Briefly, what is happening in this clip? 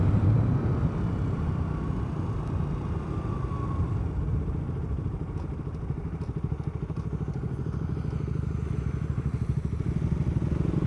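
Motorcycle engine running steadily under way, heard from the rider's seat.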